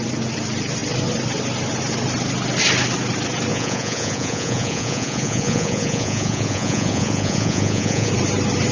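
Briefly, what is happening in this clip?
A4 paper production line machine running with a steady mechanical hum and whir.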